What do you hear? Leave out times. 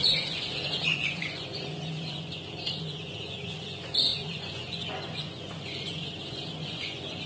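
A brood of young chicks peeping continuously in a shared high chorus, with a few louder individual peeps and a steady low electrical hum underneath.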